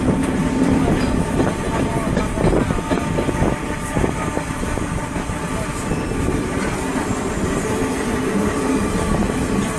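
Renfe Serie 442 electric multiple unit running along the metre-gauge track, with a steady running noise, a few steady tones, and irregular clicks and knocks from the wheels on the rails.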